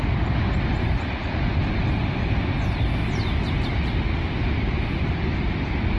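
Steady rushing roar of Niagara Falls mixed with wind buffeting the microphone, with a few short high chirps about two and a half seconds in.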